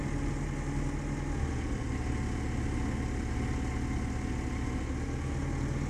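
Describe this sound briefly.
Cummins B3.3 four-cylinder diesel engine of a backhoe loader running steadily near idle, with its note wavering slightly now and then as the hydraulics move the backhoe arm.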